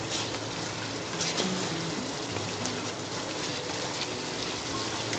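Chicken curry sizzling and bubbling in a pan as it is stirred, the chicken and fried masala cooking in the chicken's own juices: a steady hiss with faint crackling.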